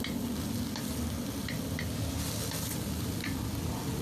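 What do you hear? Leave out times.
Green beans, carrots and red capsicum stir-frying in a stainless steel wok: a steady sizzle.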